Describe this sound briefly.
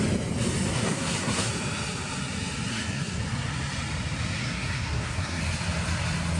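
Boeing 737 airliner's jet engines during a landing.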